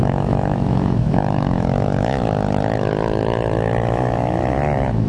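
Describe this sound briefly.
Pit bike's single-cylinder engine racing on a dirt motocross track, heard from a camera mounted on the bike: it revs up and down over and over through throttle changes and gear shifts, with brief dips as the throttle is closed.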